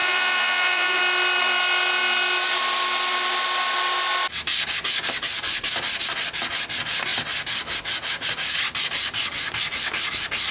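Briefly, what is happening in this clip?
Compact wood router running steadily with a high whine as it rounds over plywood box edges.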